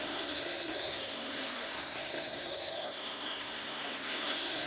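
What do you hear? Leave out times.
Battery-powered EGO PH1400 multi-head tool driving a BBA2100 rotating bristle brush through fluffy snow on pavers. The motor runs with a steady whine whose pitch wavers up and down, over the hiss of the bristles sweeping and throwing snow.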